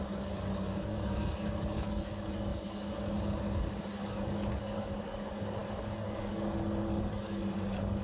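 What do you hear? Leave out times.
Diesel engine of a piece of heavy equipment running steadily under work. Its engine note dips briefly a couple of times as the load changes.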